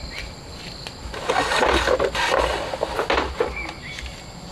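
Bamboo gate being handled, a run of hollow wooden knocks and rattles lasting about two seconds near the middle, over a steady background of insects with a few faint bird chirps.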